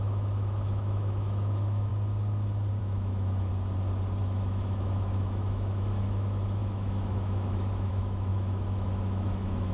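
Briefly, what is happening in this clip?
Cessna 182's piston engine and propeller droning steadily, heard from inside the cabin during the landing approach.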